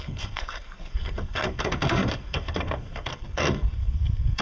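Irregular knocks and bumps on the hull and deck of a homemade pedal boat as someone clambers about on it and handles a tool.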